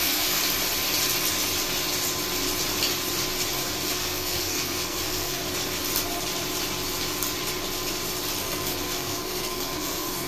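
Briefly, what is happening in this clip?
Potato snack balls deep-frying in hot oil in a kadhai, the oil sizzling and bubbling steadily.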